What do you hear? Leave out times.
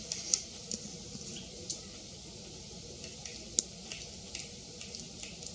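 White-backed woodpecker chiselling into a tree trunk.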